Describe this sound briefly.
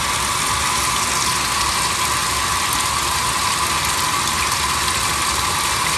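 Speed Queen top-load washing machine filling: water pouring steadily into the tub beside the agitator, an even rushing sound at constant level.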